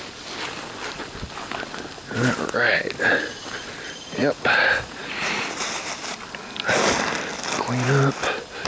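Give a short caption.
Footsteps pushing through dense undergrowth, with leaves rustling and twigs snapping in scattered small cracks.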